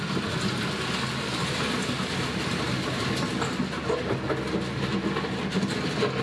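An RK 55 compact tractor's diesel engine running steadily as it pulls a land plane over a gravel driveway, with a continuous clatter and crunch of gravel under the blade.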